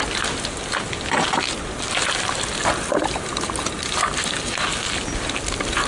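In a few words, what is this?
mud digging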